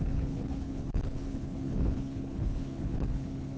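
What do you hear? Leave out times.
Motorboat engine running steadily at speed, with the hull slapping over chop and spray hissing, and wind buffeting the microphone.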